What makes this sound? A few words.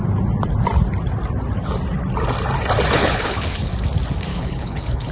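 water splashing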